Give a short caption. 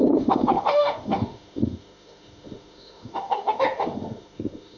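A hen clucking in short bouts with pauses between them.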